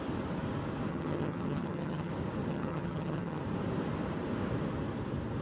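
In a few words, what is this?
ocean waves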